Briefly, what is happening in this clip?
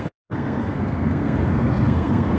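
Bus engines running as buses move through a bus station.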